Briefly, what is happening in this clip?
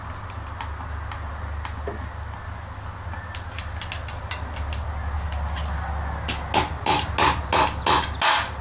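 Rubber mallet tapping a flat chisel set along the glued seam of a small plastic toy backpack, cracking the glue so the back panel comes free.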